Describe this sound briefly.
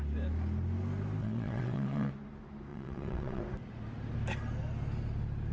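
Porsche 911 Turbo S twin-turbocharged flat-six pulling through city streets, heard from the open cockpit with the top down.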